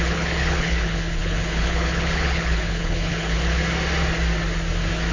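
Second-generation Honda CR-V's four-cylinder engine idling, heard from inside the cabin, a steady low hum with a faint slow waver in pitch. The engine has a hunting idle, its speed rising and falling.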